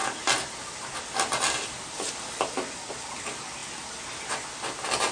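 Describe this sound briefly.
Leather edge beveler shaving the edges of a leather piece: repeated short, faint scraping strokes.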